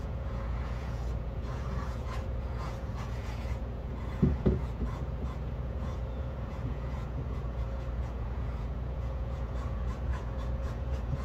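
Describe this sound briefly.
Soft scratchy strokes of paintbrushes spreading acrylic paint on canvas, over a faint steady hum.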